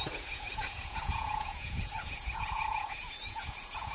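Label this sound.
bird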